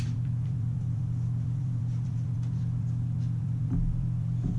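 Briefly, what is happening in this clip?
A steady low hum runs throughout, with a few light clicks and a couple of soft thumps as laptop parts and the cooling fan are handled on the bench.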